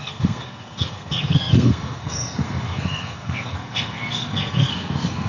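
Red-legged seriema calling: a run of harsh, arched yelping notes, repeated and overlapping, with a low rumble underneath.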